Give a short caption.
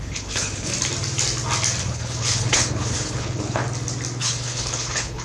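Light rustles, scrapes and small taps of a baby monkey crawling on a woven plastic mat and wooden floor, over a steady low hum.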